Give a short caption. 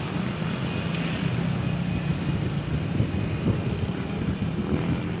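Airplane engines passing by.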